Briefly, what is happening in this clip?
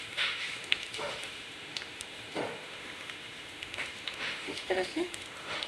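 Tadka of cumin seeds, dried red chillies and bay leaves sizzling in hot ghee in a small steel ladle, with the gas flame turned off. It gives a steady hiss with irregular crackling pops.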